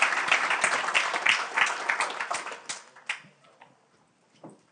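Audience applauding at the end of a talk. The clapping fades out about three seconds in, leaving a stray clap and a soft knock near the end.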